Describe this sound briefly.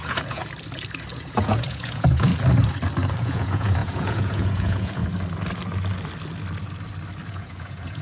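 Water trickling and pouring, with a few brief knocks.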